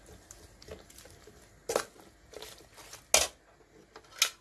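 Metal spoon scraping and knocking against a stainless-steel colander as cooked plums are pressed through it, with a few sharp clacks, the loudest about three seconds in.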